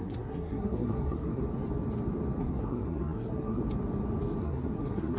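Deep, steady rumble of engine and airflow noise inside an airliner cabin in flight, on approach to landing.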